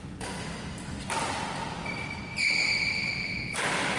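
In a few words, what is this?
badminton racket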